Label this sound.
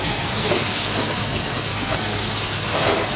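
hiss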